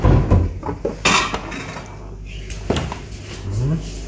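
Kitchenware clatter as a large tray is handled and brought over a cooking pot, ready to turn the maqluba out upside down: a sharp knock just after the start, then a short rattling scrape about a second later.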